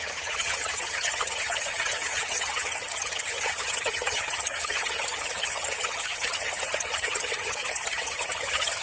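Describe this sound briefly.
Shallow rocky stream trickling and babbling over and between stones, a steady close-up rush of water that is bright and hissy, with little low rumble.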